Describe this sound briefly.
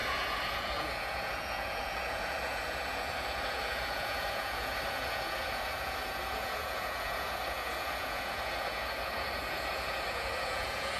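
Radio-controlled model excavator running, a steady mechanical drone with a whine whose pitch shifts up and down a few times as the arm and bucket work.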